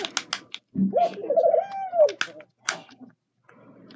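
A bird cooing once in the background, one long wavering call, with sharp clicks and taps from a plastic toy train being handled while its battery cover is opened.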